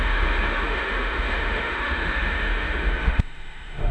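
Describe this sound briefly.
Czech Railways class 854 diesel railcar running past along the platform with its train of carriages: a steady rumble with a whine of several tones that sinks slightly in pitch.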